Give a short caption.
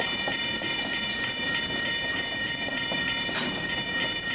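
Freight train of container wagons rolling steadily past, its wheels clicking over the rail joints. A set of steady high-pitched tones sounds over the rumble throughout.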